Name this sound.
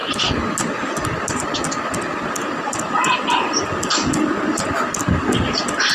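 keyboard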